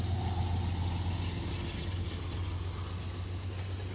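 Metro-North GE P32AC-DM dual-mode diesel locomotive passing close with its coaches: a steady low engine drone over the rolling noise of the train, slowly fading as the coaches go by.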